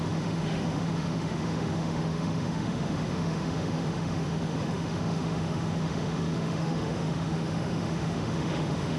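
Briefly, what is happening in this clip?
Steady drone of a Cessna P210 Silver Eagle's Rolls-Royce turboprop engine and propeller in flight, heard inside the cockpit: a strong low hum over an even rushing noise.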